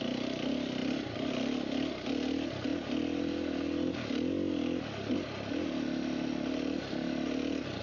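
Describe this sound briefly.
2021 Sherco 300 SEF single-cylinder four-stroke dirt bike engine running under a rider at trail speed.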